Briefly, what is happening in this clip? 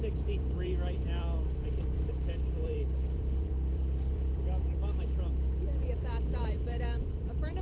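Outboard motor driving an inflatable dinghy along at speed, a steady low drone, with water rushing along the hull.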